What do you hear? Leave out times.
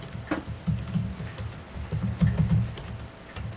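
Laptop keyboard typing: irregular key clicks, with low thuds from the strokes carried through the desk.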